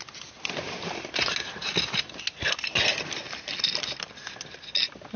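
Hands handling a small plastic model jet: soft rustling with scattered light clicks and taps of fingers on plastic.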